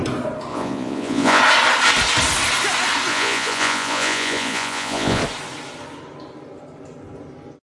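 Commercial flush valve toilet flushing: a rush of water that surges about one and a half seconds in, then dies away over several seconds before cutting off near the end.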